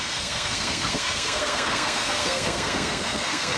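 Steady hiss of steam from a standing Hunslet 0-6-0 saddle tank steam locomotive.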